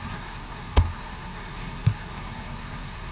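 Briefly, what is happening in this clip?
Steady low electrical hum on the microphone, with a handful of clicks and knocks from working a computer mouse and keyboard.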